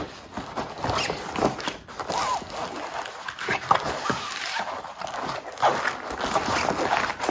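Paper and plastic film rustling and crinkling in irregular bursts as a rolled diamond-painting canvas is slid out of its paper sleeve and unrolled by hand on a stone countertop.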